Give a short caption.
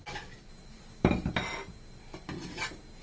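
Chef's knife cutting raw pumpkin on a plastic cutting board: irregular sharp knocks as the blade comes down through the pumpkin onto the board, about half a dozen loud ones, with fainter knocks and scraping between.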